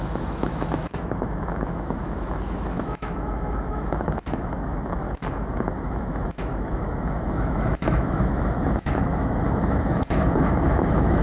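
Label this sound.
diesel locomotive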